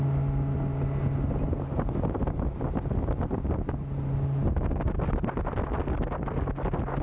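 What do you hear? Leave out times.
A 115-horsepower outboard motor running hard at planing speed, a steady engine drone under the rush of wind and water past the boat.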